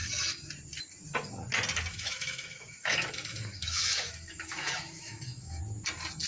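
Ribbed galvanized sheet-steel panel scraping and knocking against a homemade steel bending brake as the freshly bent piece is handled: a handful of separate metallic scrapes and clanks.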